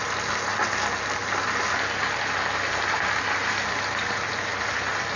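Masala-coated sardines deep-frying in hot oil in an iron kadai: a steady sizzle with fine crackling.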